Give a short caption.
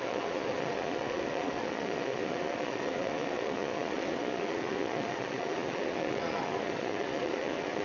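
Gas burners of a commercial Chinese wok range burning at full flame: a loud, steady rushing noise with a steady hum over it.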